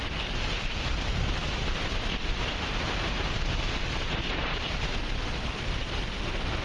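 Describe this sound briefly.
Steady rush of airflow on the microphone of a camera fixed to a hang glider in flight.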